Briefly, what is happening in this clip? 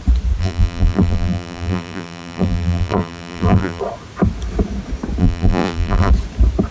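Soft, irregular clicks and taps of wooden knitting needles as stitches are knitted two together, with faint rubbing of yarn and a few dull low bumps.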